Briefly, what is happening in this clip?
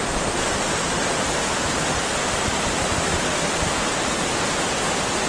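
Steady rushing of a waterfall, an even hiss with no change in level, with a few faint bumps.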